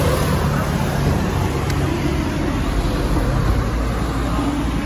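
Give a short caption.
A car passing by on a city street.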